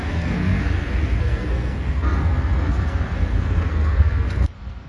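City road traffic: a steady rumble of car engines and tyres, which drops suddenly to a much quieter street ambience near the end.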